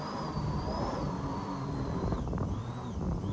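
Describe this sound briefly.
Supercharged mini jet boat engine running on the river, its pitch rising and falling repeatedly as the throttle is worked.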